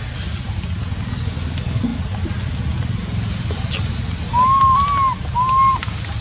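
Young macaque whimpering: two high, arching cries about a second apart, past the middle, over a low steady rumble.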